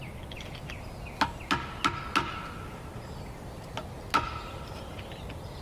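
A hand tool chopping into wood in sharp strikes: four come in quick succession about a third of a second apart, then one more after a pause of about two seconds.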